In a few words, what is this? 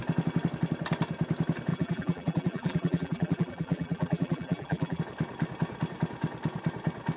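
motorcycle exhaust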